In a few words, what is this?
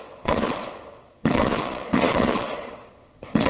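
pistol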